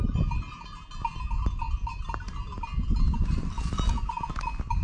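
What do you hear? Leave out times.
Wind rumbling on the microphone and footsteps on loose rock.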